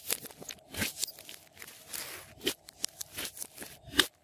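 Thick glossy slime being kneaded, squeezed and stretched by hand, giving irregular wet squishes and sharp popping clicks of air caught in the slime. The loudest pop comes about four seconds in.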